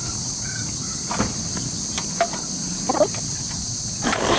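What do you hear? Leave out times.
Petrol line trimmer running at full revs through thick grass.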